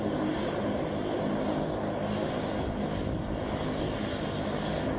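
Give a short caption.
MQ-9 Reaper's rear-mounted turboprop engine and pusher propeller running steadily as the drone taxis.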